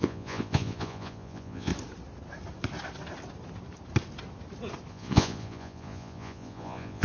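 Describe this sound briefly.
Football being kicked on an artificial-turf pitch.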